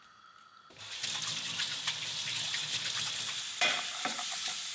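Cut pork belly sizzling in a hot stainless steel frying pan as it is stirred with a wooden spoon; the sizzle starts suddenly about a second in. One sharp knock nearly four seconds in.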